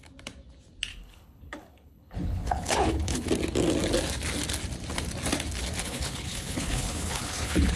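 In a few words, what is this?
plastic wrap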